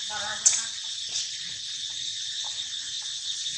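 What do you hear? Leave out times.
Steady high-pitched insect chorus.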